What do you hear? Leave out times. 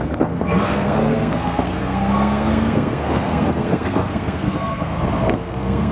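Race-prepared cars, among them BMW 3 Series coupés, pulling away from the pit lane one after another, each engine note rising as it accelerates through the gears.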